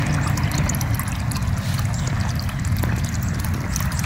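Water from the DIY pond filter's outlet pouring and splashing steadily onto the pond surface, a constant trickling splash.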